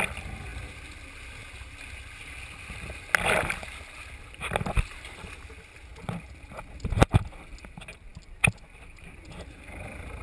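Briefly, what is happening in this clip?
Sounds aboard a sport-fishing boat at sea: water sloshing against the hull with scattered short knocks.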